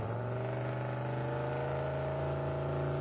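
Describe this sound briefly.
Turbocharged Ford Mustang engine running at a steady low speed.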